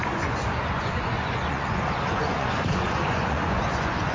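Steady background noise of a soccer match, with one sharp thud a little before three seconds in: a soccer ball being kicked.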